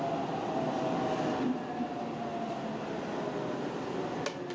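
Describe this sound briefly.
Aichi Loop Railway 2000 series electric train running and slowing along the platform, heard from inside the carriage: running noise with a faint whine that slowly falls in pitch as the train brakes into the terminus.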